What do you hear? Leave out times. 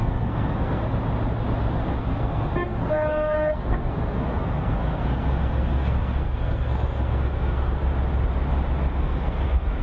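Two LMS Stanier Class 5 4-6-0 steam locomotives working hard as a double-headed train pulls away, a loud dense rush of exhaust.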